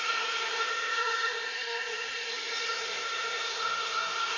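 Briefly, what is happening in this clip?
Parkside POF 1200 D3 router, table-mounted, running at high speed with a steady high whine as a board is fed across the bit, cutting wood.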